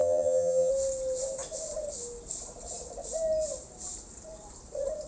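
Caged doves cooing: a few drawn-out low coos, the longest just after the start, over a steady high hiss.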